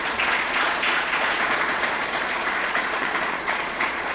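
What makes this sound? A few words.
applause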